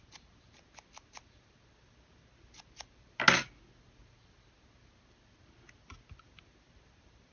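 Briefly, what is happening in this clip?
Small hand tools working on a smartphone's bare plastic mid-frame.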